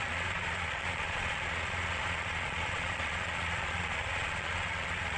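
The engine of a small wooden fishing boat running steadily, a continuous low drone under an even hiss.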